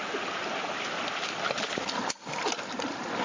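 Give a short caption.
Shallow rocky stream rushing steadily over stones.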